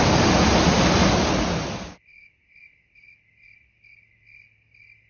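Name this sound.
river rapids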